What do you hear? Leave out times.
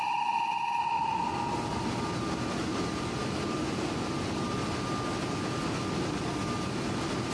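Loud, steady machinery noise in the engine room of a dual-fuel diesel-electric LNG carrier.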